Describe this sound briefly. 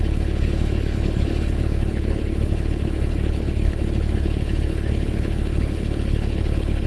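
Irrigation boom spraying water in strong wind: a steady rushing hiss over a continuous low machine hum.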